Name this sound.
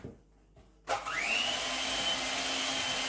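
hand mixer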